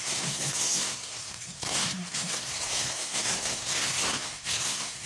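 Black plastic courier mailer pouch being handled and crumpled, a crinkly rustle with a few sharper crackles about a half, one and a half and three and a half seconds in.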